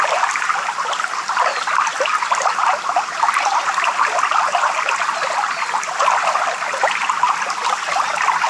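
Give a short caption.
Small stream flowing steadily, a continuous faint babbling of water with many tiny splashes and gurgles.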